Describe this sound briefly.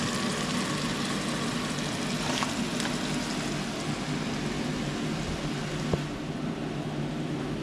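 Chopped tomatoes sizzling in an electric pressure cooker's steel inner pot.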